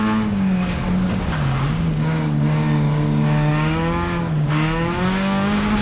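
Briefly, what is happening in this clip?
Race car engine heard from inside the cabin, revving up and dropping back again and again through gear changes as it is driven hard.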